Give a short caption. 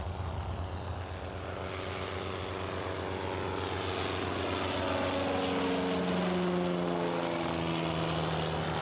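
Bücker 131 Jungmann biplane (Tatra T.131PA) with its LOM M332AK four-cylinder inline engine and propeller running at high power on the take-off run and climb, the pitch falling as it passes. It is heard again on a low flyby, pitch falling as it goes past.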